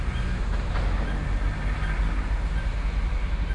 LiaoNing Park, Taipei City - in the Park
in the Park, Cloudy day, Clammy, Distant construction noise, Traffic Sound, Motorcycle Sound, Birds singing, Binaural recordings, Zoom H4n+ Soundman OKM II